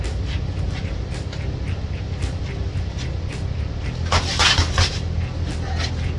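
Gloved fists striking a hanging punching bag in a quick combination of about four punches, about four seconds in, over a steady low hum.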